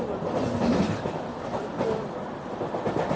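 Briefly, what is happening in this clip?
Bhavnagar–Kochuveli Express running on the rails: a loud, steady rumble with sharp clacks of the wheels over rail joints now and then.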